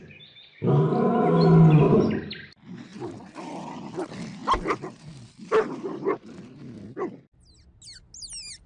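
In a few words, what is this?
animals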